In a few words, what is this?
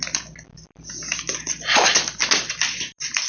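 paper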